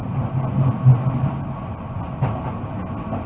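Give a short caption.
Newag Impuls electric multiple unit running along the line, heard from the driver's cab: a steady low rumble of wheels on track with a faint steady whine above it and a few light clicks.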